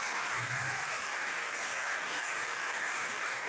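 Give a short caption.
Room full of guests applauding, a steady patter of clapping.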